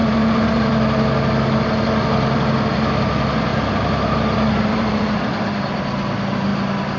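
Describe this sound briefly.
John Deere 6210R tractor's 6.8 L six-cylinder diesel engine running steadily.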